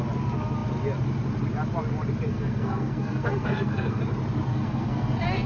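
A vehicle engine idling close by, a steady low hum that does not change, with faint voices over it.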